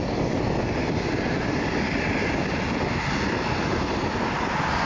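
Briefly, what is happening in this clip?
Boeing 737-800's CFM56-7B jet engines running at taxi power, a steady rushing drone with a faint high whine.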